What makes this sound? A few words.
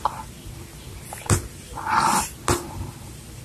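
clicks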